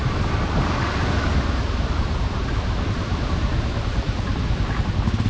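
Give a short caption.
A motorcycle running steadily at road speed, heard from the rider's own bike, with a heavy low rumble of wind and engine on the microphone.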